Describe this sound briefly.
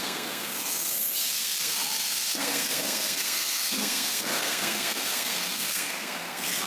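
Semi-automatic 20 L bottle blow-moulding machine.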